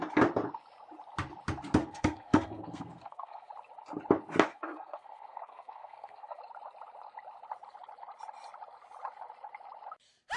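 A few sharp knocks and clatters of objects being handled, in clusters, over a steady mid-pitched hum that cuts off suddenly near the end.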